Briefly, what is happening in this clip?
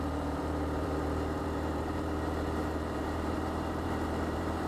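Honda Cross Cub's single-cylinder four-stroke engine running steadily as the motorcycle cruises along a road, heard from the rider's seat.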